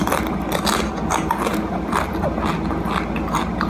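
Close-up chewing of a crunchy chip: irregular crisp crunches, about three a second.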